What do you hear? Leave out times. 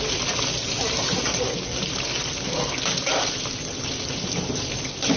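Boiled isaw (intestines) deep-frying in hot oil in a wok. It makes a steady hissing sizzle with scattered pops and crackles, strongest just after the isaw goes in and gradually dying down.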